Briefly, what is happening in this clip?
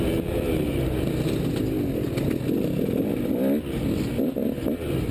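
Dirt bike engine heard from the rider's helmet camera, its pitch rising and falling over and over as the throttle is opened and closed on a rough trail.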